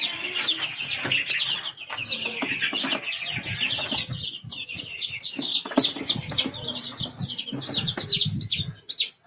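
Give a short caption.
A crate of young heritage chicks peeping.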